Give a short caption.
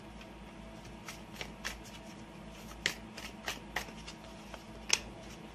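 Tarot cards being handled: scattered light clicks and snaps at irregular intervals over a faint steady hum.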